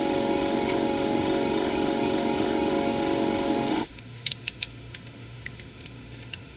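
A loud steady machine drone made of many even tones cuts off suddenly about four seconds in. Sharp, irregular clicks follow from a torque wrench working hub bolts on a truck wheel.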